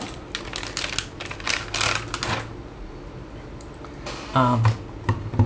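Anti-static bag of a hard drive crinkling as it is opened, a quick run of sharp crackles that dies away about two and a half seconds in. A brief hum of a voice follows, and then a few light knocks near the end.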